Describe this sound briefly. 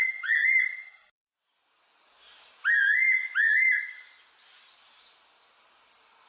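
Fairy pitta singing.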